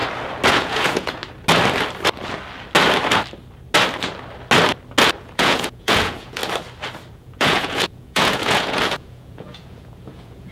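Crinkly plastic and foil pet-food bags tossed one after another onto an upholstered armchair: about a dozen sharp rustling slaps in quick succession, stopping about nine seconds in.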